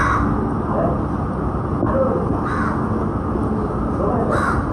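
A bird calling three times, about two seconds apart, with a single sharp click about two seconds in.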